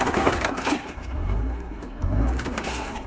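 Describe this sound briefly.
A JCB forklift's engine running and revving up and down again and again as it works.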